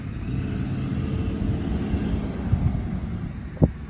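Light propeller airplane's engine running steadily as it flies low, with outdoor wind noise; a single sharp knock sounds near the end.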